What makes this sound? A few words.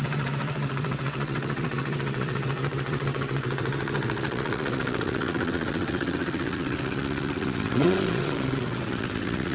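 motorcycle engine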